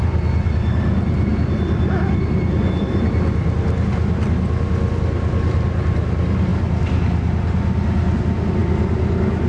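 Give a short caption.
Diesel train engine running steadily, a loud low drone with a fast, even throb.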